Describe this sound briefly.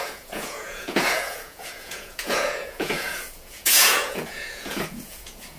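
A man's hard breathing while doing double-arm kettlebell swings.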